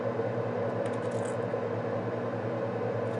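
A steady low electrical hum, like a fan or shop appliance, with a brief faint scratch of a pencil marking the wood about a second in and a sharp click just before the end.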